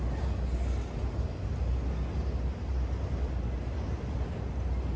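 Freight train of multilevel autorack cars rolling past close by: a steady, loud, deep rumble of steel wheels on rail.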